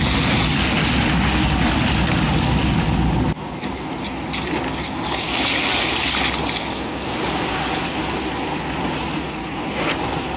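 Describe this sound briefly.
A small boat's engine running.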